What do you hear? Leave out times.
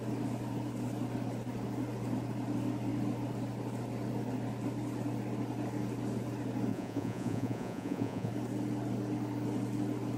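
Small motor running steadily with an unchanging low hum.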